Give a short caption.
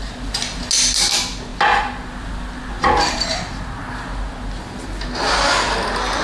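Honda Monkey cylinder head being worked loose by hand and slid off the cylinder, with its locating dowels coming away with it.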